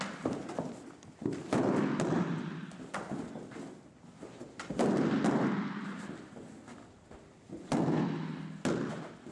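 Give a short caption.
A collapsible baton striking a padded strike shield.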